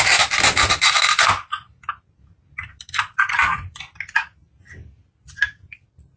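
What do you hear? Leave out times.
Velcro strips tearing apart as a plastic toy knife splits velcro-joined plastic toy fruits into halves, in several tearing bursts.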